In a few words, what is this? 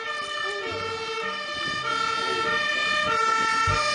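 siren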